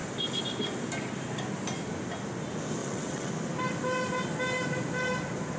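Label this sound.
car horn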